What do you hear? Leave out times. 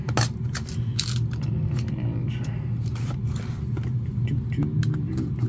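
Box cutter blade slitting and scraping along the plastic shrink wrap on a trading-card box: a run of short, sharp scrapes and clicks, over a steady low hum.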